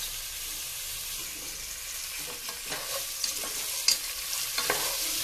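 Raw quail pieces sizzling in hot oil with the onion-tomato masala in a pan, a steady frying hiss. From about halfway on, a spatula scrapes and knocks against the pan a few times as the meat is stirred.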